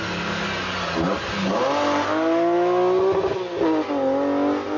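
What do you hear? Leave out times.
BMW E36 3 Series Group A race car engine coming off the throttle and dropping in pitch as it brakes into a hairpin.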